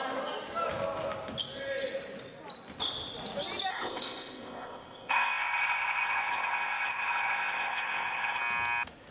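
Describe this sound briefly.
Basketball game in a gym: the ball bouncing on the hardwood floor among spectators' voices.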